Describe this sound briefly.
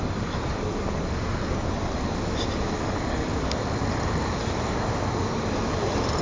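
Steady low rumble of a car moving slowly, heard from inside the car.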